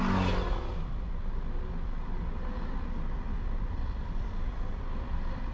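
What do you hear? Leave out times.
Steady low rumble of a moving road vehicle in traffic.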